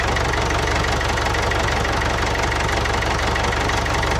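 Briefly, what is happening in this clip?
Tractor engine idling steadily.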